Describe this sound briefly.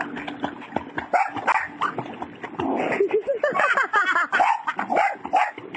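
A dog barking and yelping amid loud splashing water in a swimming pool.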